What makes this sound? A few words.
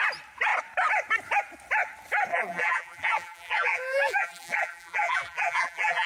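dog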